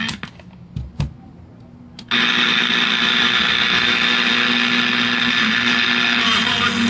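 Loudspeaker of a homemade germanium-transistor amplifier, fed from an Aiwa radio cassette player. A click cuts the sound off, a few faint clicks follow as the radio is switched and tuned, then about two seconds in loud, noisy radio sound cuts in suddenly and plays on.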